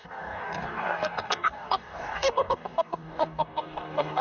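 Chickens clucking, many short calls a few times a second, over a steady low hum.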